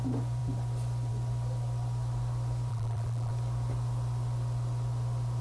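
Steady low hum with a faint high tone over a light hiss: the background noise of a microphone recorded through a computer, with nobody speaking.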